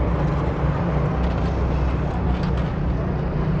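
A motor running steadily with a low, even hum, under outdoor market background noise.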